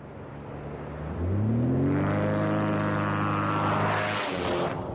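A vehicle engine revving up, its pitch rising, then holding at a steady high speed before it stops abruptly.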